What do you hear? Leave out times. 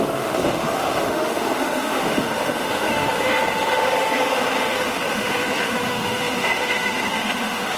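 Eurocopter EC130 air-ambulance helicopter running at flight power, lifting off and climbing overhead: a loud, steady turbine and rotor sound with a high whine.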